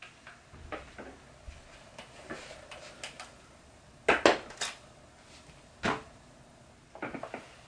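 Toshiba VC-8300 canister vacuum cleaner being carried and set down on carpet, switched off: scattered plastic knocks and clunks from its body, hose and wand. The loudest knocks come a little past the middle, with a quick run of small clicks near the end.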